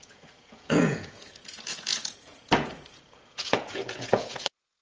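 Hand rubbing and scraping on a hard plastic HDPE helmet shell: wiping with a towel and rubbing with a small piece of sandpaper, in several short separate strokes. The sound cuts off abruptly near the end.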